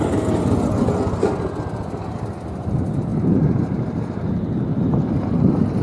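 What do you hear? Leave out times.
Vehicle engine noise from outside, a continuous rumble that swells and fades.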